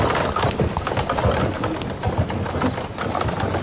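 Horse hooves clip-clopping on a dirt track, an irregular run of knocks.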